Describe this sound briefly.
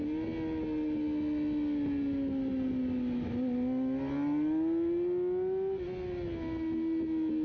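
2009 Yamaha YZF-R6's inline-four engine running hard, heard from the rider's seat. Its note sinks and climbs again and again with the throttle, with quick breaks in pitch at the gear changes.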